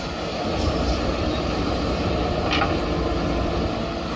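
JCB 3DX backhoe loader's diesel engine running steadily under load as the backhoe arm swings back from the truck and lowers the bucket to the soil pile. A short sharp clank sounds a little under three seconds in.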